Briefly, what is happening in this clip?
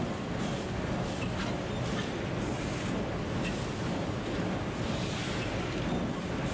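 Press forming aluminium clip-in ceiling panels.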